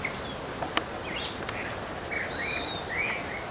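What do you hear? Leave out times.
Wild birds calling over a steady outdoor hiss: many short, high chirps and twittering notes in quick series.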